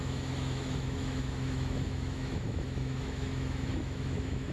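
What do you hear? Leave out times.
Small fishing boat's engine running steadily under way, a constant hum over the rush of the wake and wind on the microphone.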